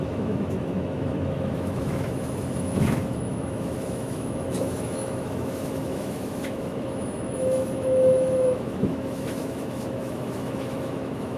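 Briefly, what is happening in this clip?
A mid-size route bus heard from inside the cabin.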